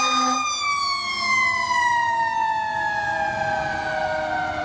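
Fire engine siren winding down, its pitch falling slowly and steadily over several seconds. A low pulsing tone underneath cuts off about half a second in.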